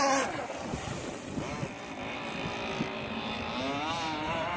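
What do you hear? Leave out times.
Radio-controlled catamaran's Zenoah G260PUM two-stroke petrol engine running at speed across the water. Its note wavers up and down.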